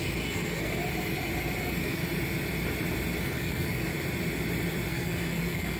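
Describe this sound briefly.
Metro-North M7A electric multiple-unit train humming and rumbling steadily as it moves slowly along the platform.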